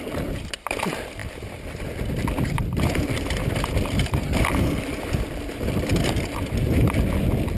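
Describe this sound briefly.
Mountain bike descending a dirt singletrack: a steady rumble of tyres on dirt and wind on the microphone, rising and falling with speed, with frequent sharp clicks and rattles from the bike over rough ground.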